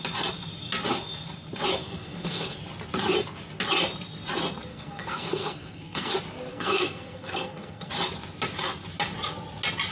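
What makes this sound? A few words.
spatula stirring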